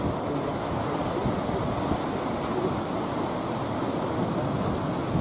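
Rough, storm-whipped sea: a steady rush of heavy surf and wind.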